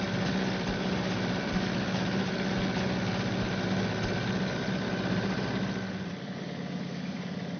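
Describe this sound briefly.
Boat motor running steadily with the boat under way, over a hiss of water and wind.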